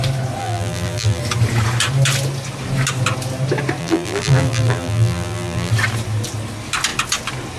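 White-rumped shamas giving scattered short, sharp tick calls, some in quick runs, over a steady low hum.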